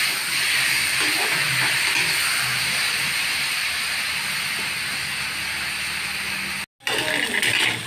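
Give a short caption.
Taro pieces in a tomato-onion masala sizzling in an iron kadai while a spatula stirs them.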